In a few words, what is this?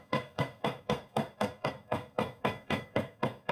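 cleaver chopping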